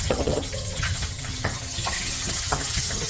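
Chopped garlic, green chillies and dal sizzling in hot oil in a kadai as the garlic starts to fry, with a wooden spatula stirring and scattered taps against the pan.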